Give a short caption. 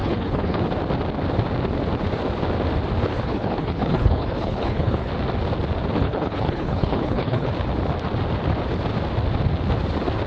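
Wind buffeting the microphone: a steady, loud, low rush with no distinct events.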